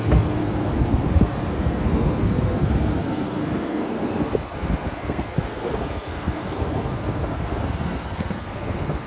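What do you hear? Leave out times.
Wind rumbling on the microphone over steady outdoor background noise.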